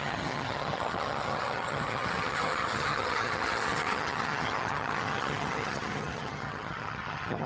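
A road vehicle passing on the highway: a steady rush of engine and tyre noise that swells to its loudest about halfway through and then fades, with a short knock near the end.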